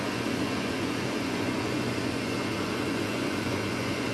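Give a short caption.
Ninja countertop blender running steadily at full speed, pureeing chopped star fruit.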